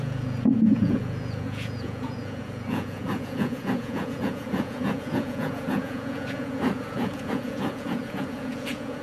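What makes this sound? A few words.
beehive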